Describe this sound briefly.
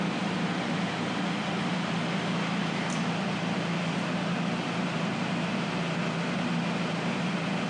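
Steady low electrical hum of a resistance soldering unit while its large plier-style electrodes clamp and heat a standoff to melt the solder rings.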